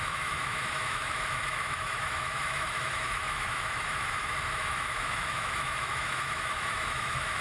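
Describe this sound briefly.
Loud, steady rush of freefall airflow over a helmet-mounted camera, with a constant whistling note running through it.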